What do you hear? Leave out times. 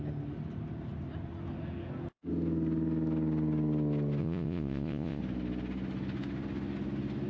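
Nissan S13 drift car's engine idling.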